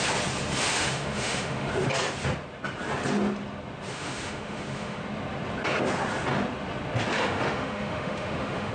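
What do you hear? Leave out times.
Kitchen cupboard doors being opened and shut: several sharp knocks and bangs scattered irregularly, over a steady low hum.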